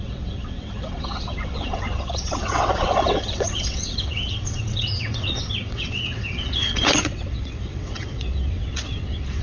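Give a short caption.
Small birds chirping in short, quick phrases, in two spells.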